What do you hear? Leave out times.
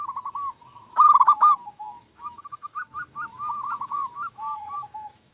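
Zebra dove (local perkutut) cooing over and over.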